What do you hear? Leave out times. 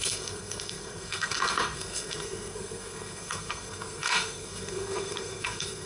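Small clicks and taps of a precision screwdriver and Torx mounting screws against a solid state drive's case as the screws are fitted into its side: scattered light ticks.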